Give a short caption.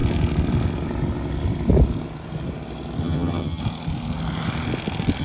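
Heavy diesel truck engine running.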